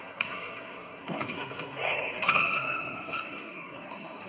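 A few separate thumps of a basketball bounced on a hardwood gym floor, over low crowd chatter echoing in the gymnasium.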